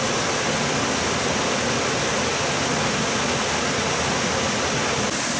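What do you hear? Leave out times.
Steady loud rush of flowing water.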